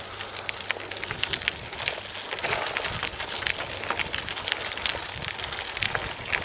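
Dense, irregular crunching and crackling of a stony, litter-strewn forest track under movement.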